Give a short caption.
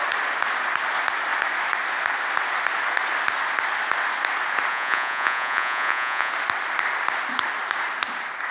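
A large theatre audience applauding.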